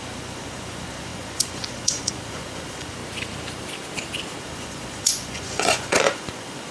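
Steel-cased 7.62x39 cartridges clicking against each other and the ammunition box as they are handled: a few light clicks about one and a half seconds in, faint ticks, then three sharper clicks between four and a half and six seconds in.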